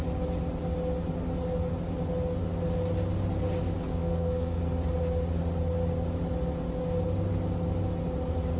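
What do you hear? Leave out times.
Interior of a 2007 Orion VII diesel-electric hybrid bus under way.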